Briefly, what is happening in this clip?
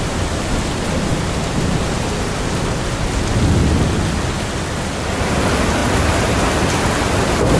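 Heavy rain pouring down steadily in a thunderstorm.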